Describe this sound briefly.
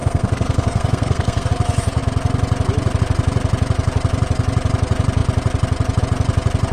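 Old Datsun forklift's engine idling steadily, with an even, fast pulse.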